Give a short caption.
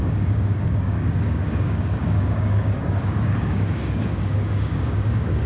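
Double-stack container well cars of a freight train rolling past at close range: a loud, steady low rumble of steel wheels on the rails.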